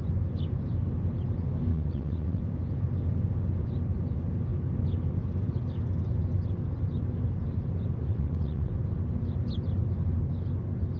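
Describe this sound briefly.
Steady low rumble of a car driving at highway speed, engine and road noise. Many faint, short high ticks are scattered through it.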